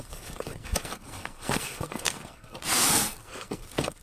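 Scattered rustling and light crunching of wood-chip mulch, soil and cardboard being handled, with a louder, longer rustle about three seconds in.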